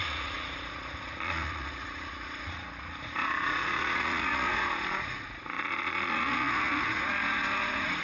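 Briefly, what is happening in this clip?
Polaris Outlaw 500 quad's single-cylinder four-stroke engine running under way on a dirt trail, its pitch rising and falling again and again as the throttle is worked, over a steady rushing noise.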